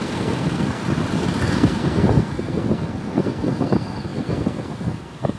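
Engine and road noise of a vehicle driving along a street, heard from on board as a loud, uneven low rumble.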